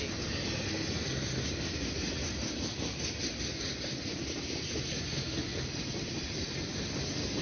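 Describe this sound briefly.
Freight cars of a mixed manifest train rolling past close by: a steady rumble of steel wheels on the rails with a continuous clickety-clack.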